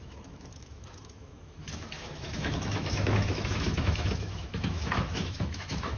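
Rapid, dense clicking and rattling from a hand-held cylindrical gadget, growing louder about two seconds in.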